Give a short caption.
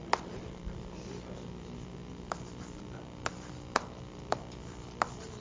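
Chalk writing on a chalkboard.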